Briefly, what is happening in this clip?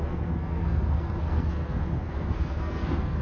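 Steady low engine drone of a boat under way, with wind buffeting the microphone and the wash of water.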